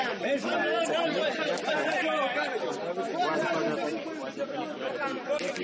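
Sideline chatter: several people talking at once, voices overlapping, too mixed for the words to come through. There is a sharp knock near the start and another near the end.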